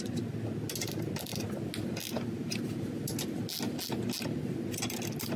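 Socket ratchet wrench clicking in short irregular bursts as it tightens the axle nut, snugging it down to hold the freshly set chain tension.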